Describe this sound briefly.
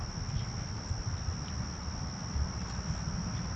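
Crickets chirring at night in a steady, unbroken high-pitched chorus, over a low rumble.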